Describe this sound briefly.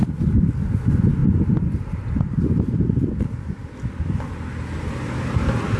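Wind rumbling on the microphone, with scattered sharp thuds of gloved punches landing during boxing sparring.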